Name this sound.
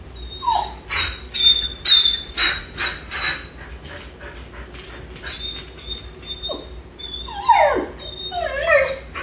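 dog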